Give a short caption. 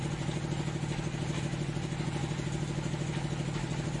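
Sawmill band saw running steadily, a continuous machine drone from its drive with the blade spinning.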